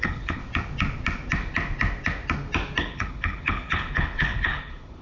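Even metallic clicking, about four clicks a second, each with a short ringing note. It stops shortly before the end.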